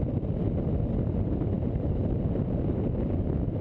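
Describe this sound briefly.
Motorcycle riding along a road at a steady speed: engine and wind rushing over the bike-mounted camera's microphone merge into a steady low rumble.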